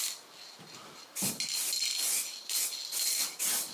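Aerosol spray-paint can spraying in a run of short hissing bursts, the longest about a second, with a faint thin whistle through the spray.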